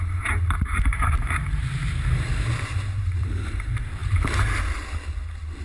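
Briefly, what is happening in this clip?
Wind buffeting an action camera's microphone in a heavy low rumble, over the hissing scrape of a snowboard riding down packed snow.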